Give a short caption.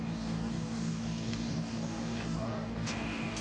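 Steady, unchanging drone from the flatbed tow truck running its bed hydraulics while the supercar is lowered down the tilted bed, with crowd chatter and scattered sharp clicks over it.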